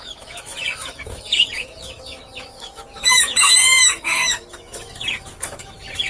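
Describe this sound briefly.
Small caged parrots chirping and chattering continuously.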